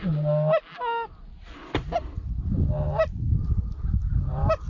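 Canada geese honking and clucking: a rapid series of short two-note honks, each breaking sharply upward in pitch, with a low steady tone under a few of them.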